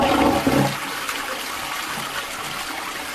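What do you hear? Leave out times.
Toilet flushing.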